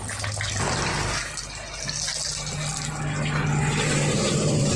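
Hot oil sizzling and bubbling around a whole tilapia deep-frying in a wok, over a steady low hum. The sizzle grows louder near the end as the fish is turned in the oil.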